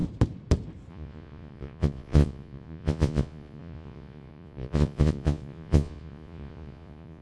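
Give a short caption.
Aerial fireworks display.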